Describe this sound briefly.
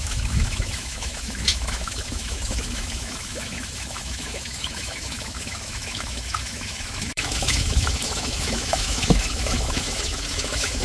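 Water running from a pipe into a plastic basin in a steady trickle, with a few sharp knocks and clinks as a cooking pot is washed by hand.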